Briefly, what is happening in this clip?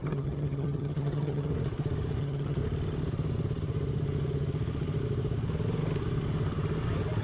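Motorcycle engine running at a steady, even speed, with a few light clicks and rattles over it.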